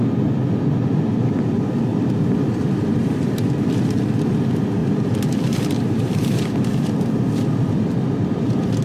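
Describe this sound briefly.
Steady cabin drone of an ATR 72-500's twin turboprop engines and propellers in flight, heard from inside the passenger cabin, with a faint steady whine above the low roar.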